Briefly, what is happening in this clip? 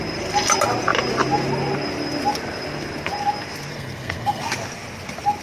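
Metal spoon and ladle clinking and knocking against a clay mortar and plastic sauce tubs as ingredients are added.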